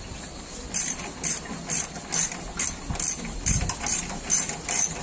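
Ratchet wrench with a small socket on a front brake caliper bolt, its pawl clicking about twice a second as the handle is swung back and forth.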